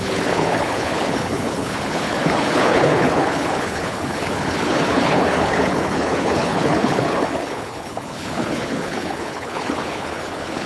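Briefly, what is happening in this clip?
Ocean surf.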